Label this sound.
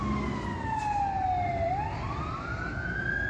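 siren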